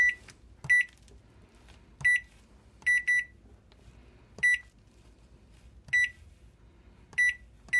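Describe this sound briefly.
Microwave oven's replacement LCD touchscreen control panel beeping at each touch of a button: about two dozen short, high single beeps, irregularly spaced and some in quick pairs, as its menus are tested.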